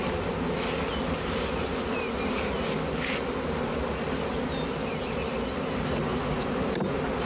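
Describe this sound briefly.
Steady hum of a honey bee colony buzzing on the open frames of a five-frame nuc.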